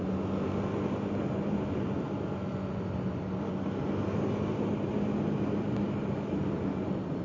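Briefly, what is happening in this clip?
Motorcycle engine running at a steady cruising speed under loud wind rush on a helmet-mounted mic.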